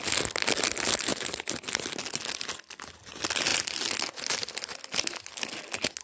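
Loud, dense crinkling and rustling close to the microphone, stopping abruptly near the end.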